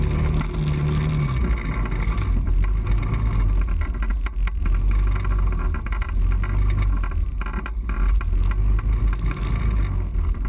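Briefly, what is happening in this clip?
ATV engine running on a muddy trail, revving up and falling back again and again with the throttle over a heavy low rumble.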